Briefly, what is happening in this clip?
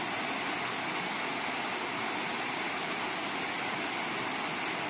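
Small weir waterfall pouring into a pool: a steady, unbroken rush of falling water.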